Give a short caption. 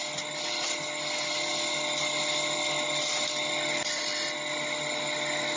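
Wood lathe running with a steady motor whine while a hand-held turning chisel cuts into the spinning wooden spindle, a continuous scraping with frequent short catches.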